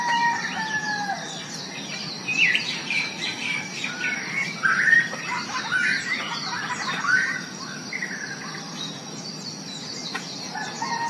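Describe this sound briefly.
Birds chirping and singing: many short chirps, quick trills and sliding calls that come and go, over a steady high-pitched hiss.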